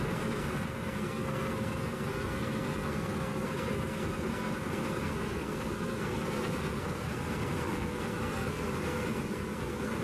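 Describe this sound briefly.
New Holland CR9.90 combine harvester running steadily under load while harvesting rice.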